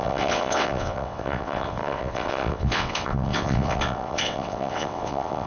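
Irregular clicks and clanks of hand tools against metal parts of the engine bay, with a few short metallic rings about three and a half seconds in.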